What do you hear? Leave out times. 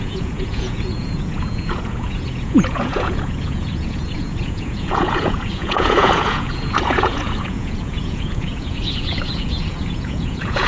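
A hooked catla thrashing and splashing at the water's surface as it is played in on the line.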